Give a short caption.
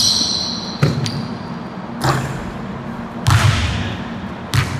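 A basketball bouncing repeatedly on a hardwood gym floor in a large, echoing hall, with sneakers squeaking sharply several times as the players move.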